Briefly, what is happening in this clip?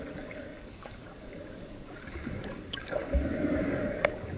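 Muffled underwater water noise heard through a sealed GoPro dive housing as the camera moves through shallow water.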